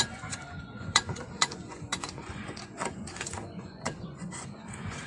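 Kitchen knife being stabbed and levered into the tin lid of a can, making a string of sharp, irregular metallic clicks and scrapes, the loudest near the start.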